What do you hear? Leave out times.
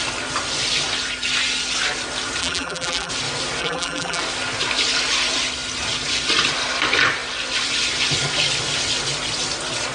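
Water running from a kitchen faucet into a stainless steel sink, with scattered knocks and clatter.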